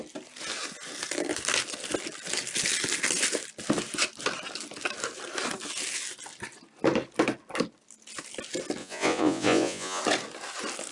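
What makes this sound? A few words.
card pack wrapper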